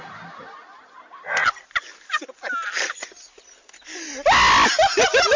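A man's high, wailing laughter in repeated bursts, starting about one and a half seconds in and loudest near the end.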